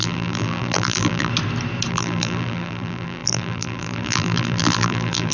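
Typing on a computer keyboard: quick, irregular keystrokes in two short runs with a pause in the middle.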